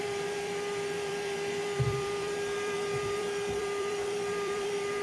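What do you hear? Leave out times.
Vacuum cleaner running steadily, its motor giving a constant whine over the rush of air.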